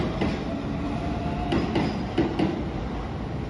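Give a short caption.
Keio 7000 series electric commuter train pulling away from the platform: the traction motors whine, rising in pitch as it gathers speed, and the wheels click over rail joints.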